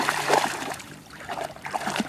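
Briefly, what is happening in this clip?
A small dog wading and splashing through shallow water, in bursts of splashing and trickling.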